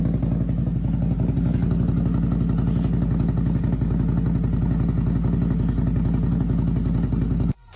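Can-Am Renegade ATV's Rotax V-twin running steadily through an HMF Performance aftermarket muffler, with a fast, even firing pulse. It cuts off near the end, where a trap beat begins.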